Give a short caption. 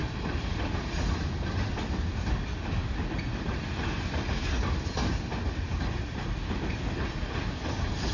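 Train of railroad tank cars rolling slowly across a steel girder bridge: a steady low rumble with a few sharp clicks of wheels over rail joints.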